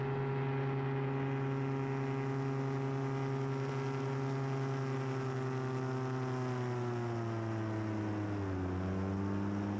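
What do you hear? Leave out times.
Paramotor's backpack engine and propeller running steadily under power.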